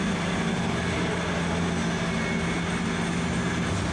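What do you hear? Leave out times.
Robot-tended Doosan Puma 2100SY CNC lathe cell running with a steady machine hum.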